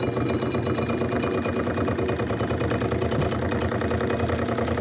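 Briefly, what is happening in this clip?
Jensen 25 G model steam engine starting from cold: scattered sharp spits and clicks as condensed water is blown out of the cylinder through the exhaust tube.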